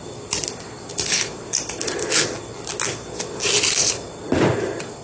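A small blade scraping and peeling the tough outer layer off a lemongrass stalk: a series of short, crisp, irregular strokes, the loudest a little past three and a half seconds in.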